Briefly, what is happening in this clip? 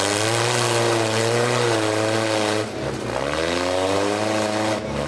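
Rock-crawler buggy's engine holding steady revs.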